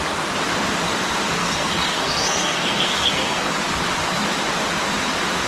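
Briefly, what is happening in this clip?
Steady rush of a jungle river running over rocks.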